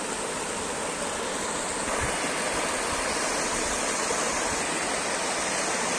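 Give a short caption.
Steady rush of water from a mountain stream and waterfall tumbling over rocks.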